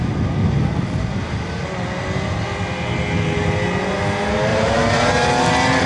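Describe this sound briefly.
Classic Mini racing cars' engines running and revving as a pack: a low rumble that swells several times.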